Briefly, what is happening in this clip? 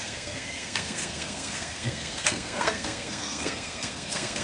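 Firewood logs knocking and scraping as they are pushed into a clay wood stove's burning firebox: a few sharp knocks over a steady hiss.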